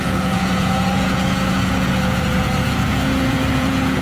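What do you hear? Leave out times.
John Deere 7580 self-propelled forage harvester running steadily under load while chopping corn and blowing it into a silage truck alongside: a constant engine drone over a rushing noise, with the truck's engine mixed in.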